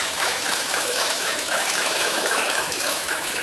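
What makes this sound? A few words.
applause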